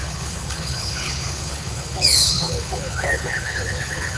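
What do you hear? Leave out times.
A bird calling.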